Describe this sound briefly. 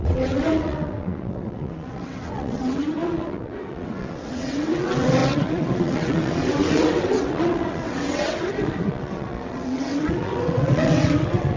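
Car engines revving again and again in overlapping swoops, their pitch rising and falling.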